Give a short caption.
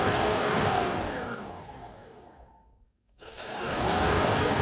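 Delco Remy 22SI alternator run as a brushless three-phase motor from an RC car's sensorless speed controller: a whine that rises as it spins up, holds.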